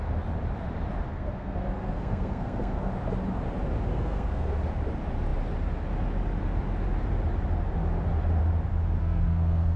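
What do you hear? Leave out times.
Car driving along a city street.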